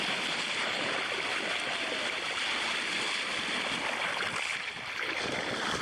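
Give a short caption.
Bow wave of a moving boat rushing and splashing along the hull, with wind buffeting the microphone.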